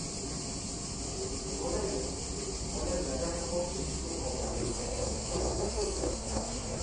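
A steady, high-pitched chorus of insects drones on without a break at a low level.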